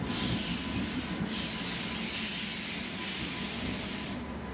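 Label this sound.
train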